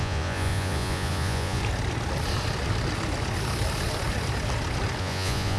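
Vintage tractor engine running steadily under load as it pulls a plough through stubble.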